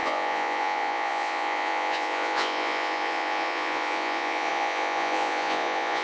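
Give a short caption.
Deep drawing press for fire extinguisher cylinders running.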